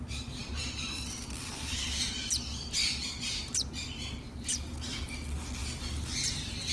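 Newly hatched sun conure chick giving a handful of short, high, thin peeps over a steady low hum.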